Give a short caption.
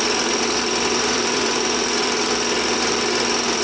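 Home-movie film projector running with a steady, even mechanical whir and clatter.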